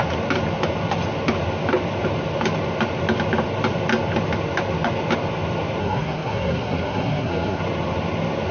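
A fork scrapes and taps against a plastic tub as the last of the batter is scraped out and dropped into the pan, making many light clicks, fewer toward the end. Underneath is a steady low hum and the sizzle of fritters frying in oil.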